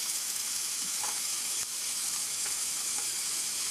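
Raw marinated chicken pieces sizzling loudly in hot oil and fried tomato-paste masala in a frying pan, a steady high hiss as the meat hits the hot pan.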